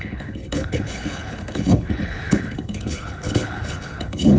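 Craft knife blade scraping and ticking along the rim of a stainless steel tumbler, trimming off cured excess epoxy, in a run of small scrapes and clicks, with a louder knock near the end.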